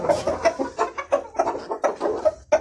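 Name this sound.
chicken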